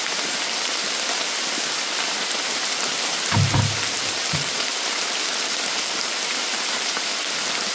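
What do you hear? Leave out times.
Steady rain falling, an even hiss.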